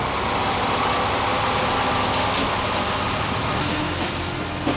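Diesel locomotive moving slowly along the track, its engine and wheels making a steady running noise, with three short sharp sounds, the loudest about two and a half seconds in.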